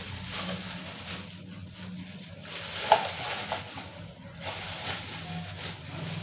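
Whole spices sizzling and crackling in hot oil in an iron kadai, with one sharp click about three seconds in.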